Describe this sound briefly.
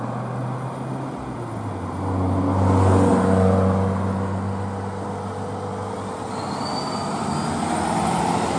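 Fire engine's diesel engine running and revving as the rig pulls out and accelerates away.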